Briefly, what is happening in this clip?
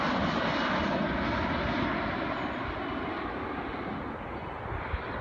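Boeing 737-400's CFM56 turbofan engines on final approach, passing low overhead.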